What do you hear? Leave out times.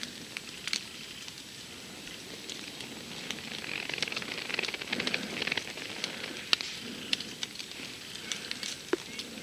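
Footsteps crunching through dry leaf litter and brush, with scattered crackles of twigs, coming in clusters of steps.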